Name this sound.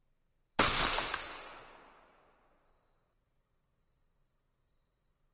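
rifle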